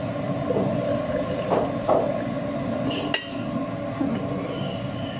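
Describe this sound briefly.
A few light clinks and knocks of kitchenware as a cup is tipped into a stainless steel pitcher.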